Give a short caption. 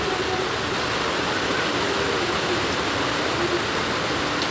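Steady background hiss with no speech, with a few faint indistinct sounds in it.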